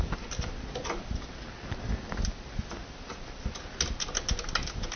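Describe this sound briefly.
Small metallic clicks and clinks of a wrench and a cut-off Allen bit being fitted and worked on an engine mount bracket bolt. They come irregularly.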